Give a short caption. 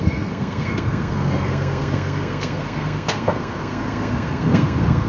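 Street traffic noise heard from an electric scooter riding through an intersection, a dense low rumble with scattered sharp clicks and knocks.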